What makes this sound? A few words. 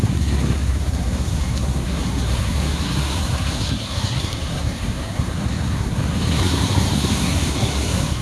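motorcycle engine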